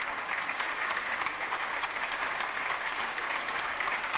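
Large audience applauding steadily, a dense sound of many hands clapping with no let-up.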